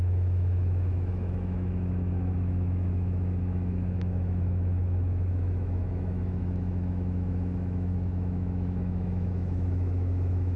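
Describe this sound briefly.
Propeller aircraft's engines heard from inside the cabin in flight: a steady, loud low drone with a slow waxing and waning in its hum.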